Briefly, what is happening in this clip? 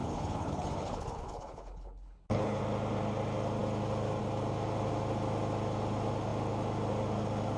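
Tecumseh single-cylinder lawn mower engine catching and running steadily at full throttle all by itself.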